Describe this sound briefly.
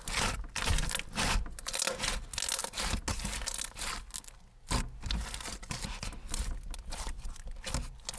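Thick, glossy smoothie slime being squished and stretched by hand, giving clusters of sharp clicks and pops.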